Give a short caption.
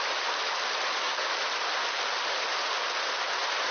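A small waterfall splashing into a shallow rock pool: a steady, even hiss of falling water that does not change.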